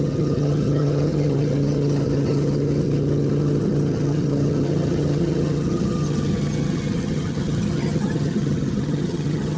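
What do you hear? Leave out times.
Yamaha R15 V3's single-cylinder engine heard from the rider's seat at low speed, its note climbing and dropping several times with throttle and gear changes.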